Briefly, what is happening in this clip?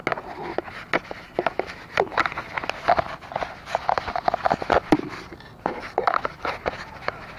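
Bicycle rattling over a rough path, with irregular sharp knocks and clicks from the frame and the camera mount.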